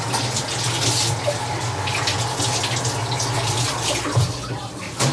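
Kitchen tap running steadily into a sink, stopping about three quarters of the way through with a knock, followed by another knock about a second later.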